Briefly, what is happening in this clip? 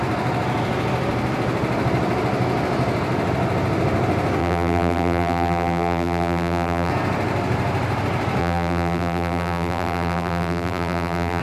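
Go-kart engine idling steadily while the kart stands still.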